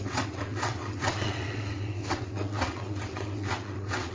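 Chef's knife chopping fresh rosemary on a wooden cutting board: a run of light knocks of the blade on the board, about three a second, with a short pause in the middle.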